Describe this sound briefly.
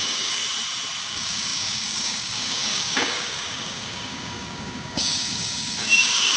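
Rebar mesh welding production line running.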